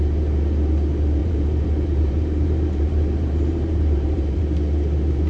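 Volvo FH 540 truck's six-cylinder diesel engine running steadily as the truck pulls away at low speed, heard from inside the cab as an even low drone.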